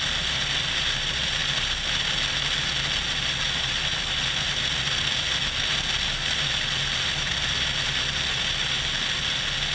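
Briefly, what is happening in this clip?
Cessna 172SP's four-cylinder Lycoming engine and propeller running steadily in flight, with a low hum. Air rushes past the GoPro, which is mounted outside on the plane's underside.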